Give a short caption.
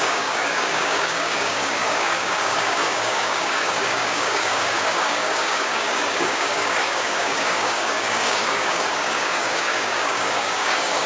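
A shallow, rocky stream flowing steadily, water rushing over and around stones.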